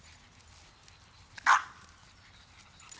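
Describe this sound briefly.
Small dogs play-wrestling, with soft scattered yips and scuffling sounds.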